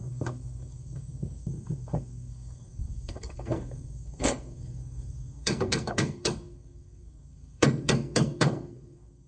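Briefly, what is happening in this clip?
Metal hand tools clinking and knocking in short irregular clusters.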